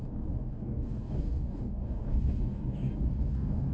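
Toyota Hilux pickup driving at a steady speed, heard from inside the cabin as a steady low rumble of engine and road noise.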